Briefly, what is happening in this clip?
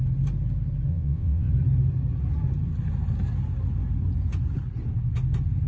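Jeep Wrangler engine revving in repeated surges, its pitch climbing and falling again several times, as the Jeep works under load up a steep rock ledge.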